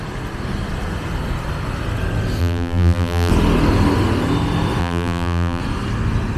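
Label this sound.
motorbike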